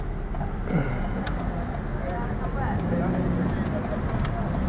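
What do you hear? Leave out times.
Car pulling away from a standstill and accelerating, heard from inside the cabin: engine and road noise build steadily louder as it picks up speed. A few light clicks come through along the way.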